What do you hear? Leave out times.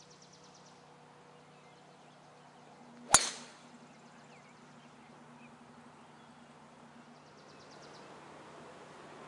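Golf driver striking a ball off the tee.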